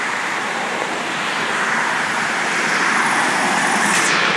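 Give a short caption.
Road traffic noise from a passing vehicle, slowly growing louder.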